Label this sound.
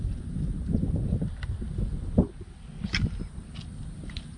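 wind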